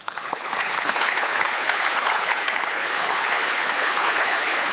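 Audience applause: a few separate claps about a third of a second in, quickly building into steady clapping from a large audience.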